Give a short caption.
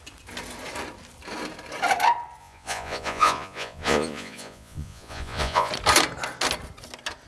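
A folding metal entry ladder being pulled out and unfolded at a camper door: a string of clanks and knocks.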